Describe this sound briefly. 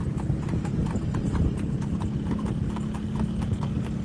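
A horse's hooves clip-clopping on asphalt in a fast, even trot as it pulls a racing cart, over a steady low hum.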